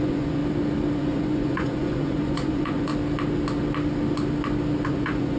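Push-buttons on an iCharger 106B+ balance charger clicking in a quick run of presses, about four a second, starting about one and a half seconds in, as the charge current is stepped up to its 10-amp maximum. A low steady hum sits underneath.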